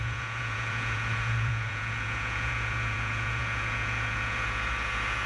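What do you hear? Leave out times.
Paramotor engine and propeller running steadily at cruise power in flight: a constant low drone with a high whine over it.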